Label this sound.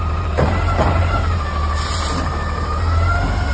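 garbage truck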